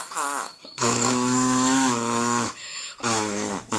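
A boy imitating a rattly old car engine with his mouth, a voiced rolled R trilled on the tongue: one long trill starting about a second in, then a shorter one.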